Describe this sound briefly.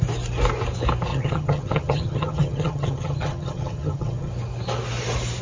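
Oven-bake clay being rolled into a snake by hand on a stone countertop.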